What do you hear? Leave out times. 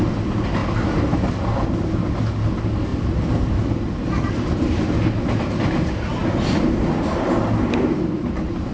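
Local economy passenger train running at speed, heard from inside the carriage.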